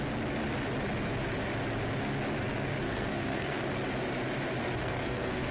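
Small electric motors and propellers of a radio-controlled aircraft running steadily, heard close through its onboard camera, with a buzz of several steady tones under a loud rush of air and wind noise.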